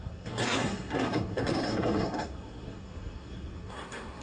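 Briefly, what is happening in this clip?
Knocks and rattling clatter of metal equipment as the old air handler is lowered on a material lift.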